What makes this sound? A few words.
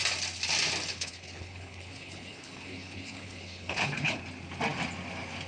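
excavator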